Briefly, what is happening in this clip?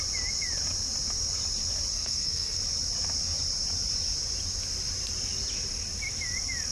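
A steady, high-pitched insect chorus, with birds giving short, downward-slurred chirps now and then, in small groups of two or three.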